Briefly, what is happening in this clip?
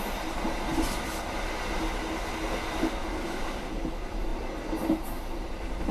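KA Argo Semeru passenger train running at speed, heard from on board.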